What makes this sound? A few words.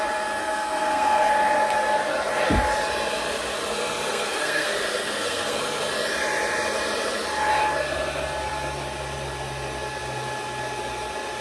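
hair dryer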